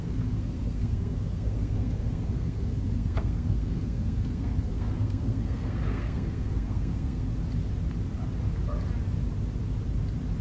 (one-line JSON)
{"title": "白坑村, Huxi Township - Small fishing port", "date": "2014-10-21 16:12:00", "description": "Small fishing port, Aircraft flying through\nZoom H2n MS+XY", "latitude": "23.59", "longitude": "119.66", "altitude": "5", "timezone": "Asia/Taipei"}